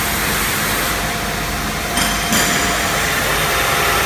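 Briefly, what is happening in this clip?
Chencan 1325 CNC router running.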